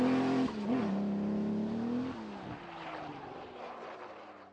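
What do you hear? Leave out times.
Toyota 86-X drift car's engine revving up and down hard through a drift, with tyre squeal and skidding noise.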